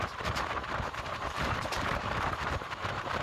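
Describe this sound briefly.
Moving passenger train heard from an open coach window: a steady rush of wheel and rail noise with constant rattling clicks, mixed with wind on the microphone.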